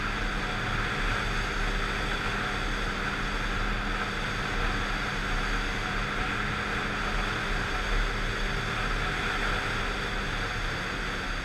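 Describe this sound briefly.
Snowmobile engine running under way on a snow trail.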